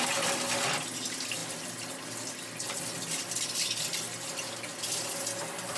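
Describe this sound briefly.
Kitchen tap running into a steel sink while dishes are washed by hand.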